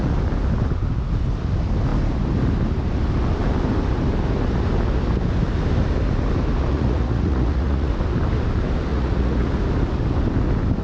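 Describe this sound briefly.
Steady wind buffeting the microphone, a low rumble, over the continuous rush of the open sea.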